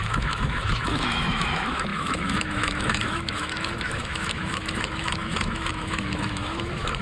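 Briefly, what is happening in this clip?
Wind buffeting the microphone.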